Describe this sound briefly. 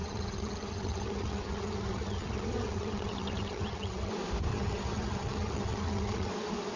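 Honey bees buzzing steadily around opened hive boxes, a whole colony's worth of flight noise from frames being lifted out.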